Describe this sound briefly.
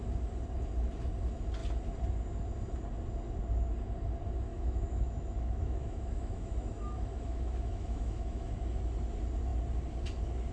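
Ride noise inside a moving Amtrak California Zephyr passenger car: a steady low rumble of wheels on the track with a constant hum over it, and a few faint clicks now and then.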